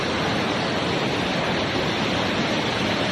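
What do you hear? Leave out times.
Waterfall and rocky mountain stream rushing, a steady sound of falling white water.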